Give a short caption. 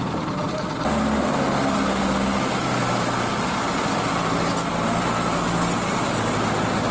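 Diesel engines of Escorts Hydra 14 mobile cranes running, their speed stepping up and down as they work.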